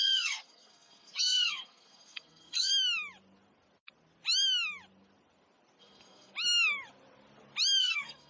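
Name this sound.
cat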